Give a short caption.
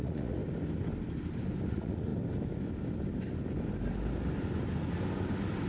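Heavy diesel engines of bulldozers and dump trucks running steadily.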